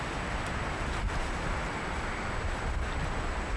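Steady rushing noise of wind on the microphone, with a few low thumps.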